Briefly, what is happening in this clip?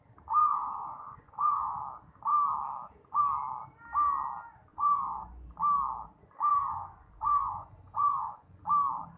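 Zebra dove (perkutut) cooing.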